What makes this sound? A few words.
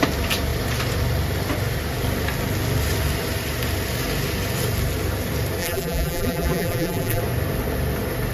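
machine hum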